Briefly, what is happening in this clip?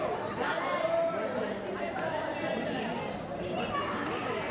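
Speech only: voices talking, with overlapping chatter, in a large hall.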